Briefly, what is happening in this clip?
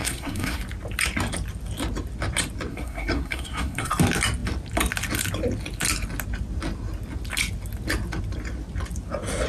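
Close-miked chewing and crunching of crispy fried tilapia, with crackles as the fried fish is pulled apart by hand.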